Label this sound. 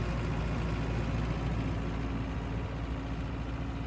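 air compressor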